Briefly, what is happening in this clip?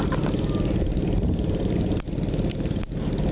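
A small engine running steadily.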